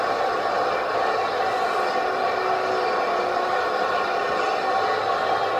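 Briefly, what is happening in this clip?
Bulldozer's diesel engine running in a steady drone, with several held tones and no rises or falls in pitch.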